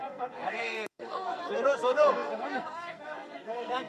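Chatter of many people talking at once, voices overlapping, with the sound cutting out completely for an instant about a second in.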